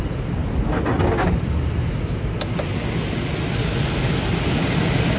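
Touchless car wash heard from inside the car's cabin. A steady low hum runs under water running off the glass, with a few faint ticks. Then the high-pressure spray starts hitting the car again, its hiss building toward the end.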